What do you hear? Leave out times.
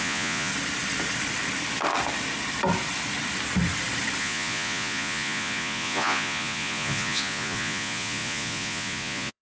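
Sliced garlic sizzling steadily as it fries in hot oil in a pan while being stirred with a spatula.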